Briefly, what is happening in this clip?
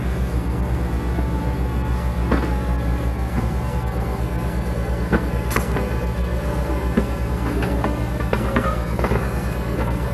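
Portable cement mixer running: a steady motor hum with the rumble of concrete tumbling in the drum and a few scattered knocks.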